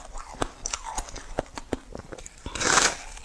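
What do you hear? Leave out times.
Close-miked biting and crunching of a block of frozen foam ice: a continuous fine crackling as the frosty ice breaks between the teeth, broken by several louder crunching bites.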